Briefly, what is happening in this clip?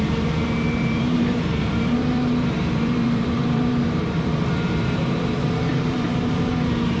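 Volvo 235EL excavator's diesel engine running steadily under working load. Its drone dips in pitch briefly a few times as the hydraulics move the levelling beam across the soil.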